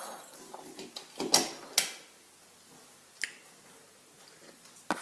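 A few short clicks and knocks as a coffee mug is handled and drunk from, two close together about one and a half to two seconds in and softer ones later.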